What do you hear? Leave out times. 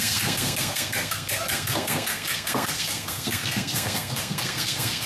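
Claws of Welsh springer spaniel puppies and an adult dog clicking and pattering rapidly on a hard tiled floor as they run and play, over a low steady hum.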